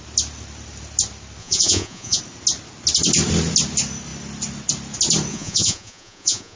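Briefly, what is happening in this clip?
Hummingbirds at a feeder giving sharp, very high chip notes, singly and in quick clusters, with a few short thin high tones.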